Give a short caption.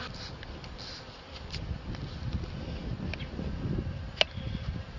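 Honeybees buzzing over an open hive box, a steady hum that wavers slightly in pitch, with scattered scrapes and knocks as the wooden lid is slid back over the box.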